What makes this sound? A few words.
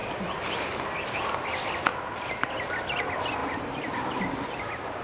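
birds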